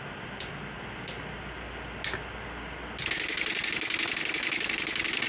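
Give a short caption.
Relays of a single-board relay computer switching as it runs: a few single clicks.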